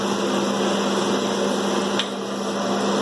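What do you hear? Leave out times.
Chicken frying in oil in an aluminium pot on a gas stove: a steady hiss under a constant machine-like hum.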